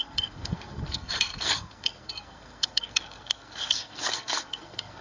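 Eating noises: slurping the last of a beef-and-radish stew's juices straight from the bowl, with chopsticks scraping and clicking against the bowl in a quick run of small clicks.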